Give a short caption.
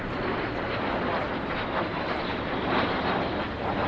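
Jet noise from a formation of small jet aircraft flying overhead: a steady rushing sound with no clear engine tone.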